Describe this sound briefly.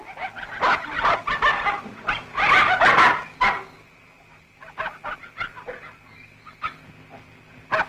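Loud wordless human vocal cries in two bursts.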